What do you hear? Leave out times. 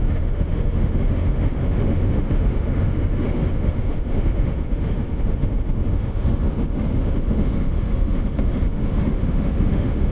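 Yamaha R15 V3's 155 cc single-cylinder engine running at steady cruising speed in sixth gear, under a loud, steady rumble of wind on the microphone.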